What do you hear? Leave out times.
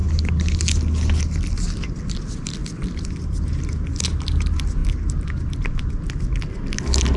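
A cat licking and lapping a paste treat from a squeeze tube held close to the microphone: quick, irregular wet smacking clicks of tongue and mouth.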